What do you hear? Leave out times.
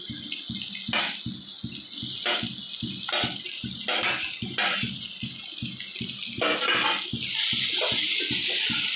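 Spatula stirring prawn masala in a nonstick pan.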